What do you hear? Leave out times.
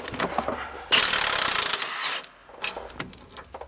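Cordless impact wrench hammering in short bursts.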